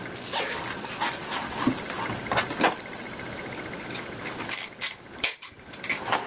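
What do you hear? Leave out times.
Plastic deco mesh being handled and scrunched into a wreath.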